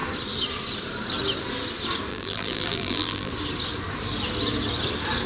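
Many small birds chirping, a dense chorus of short high chirps several times a second, over a low steady rumble.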